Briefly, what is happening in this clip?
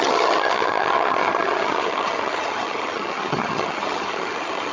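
Tennis balls struck by rackets.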